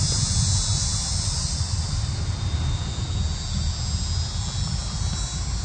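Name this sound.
insects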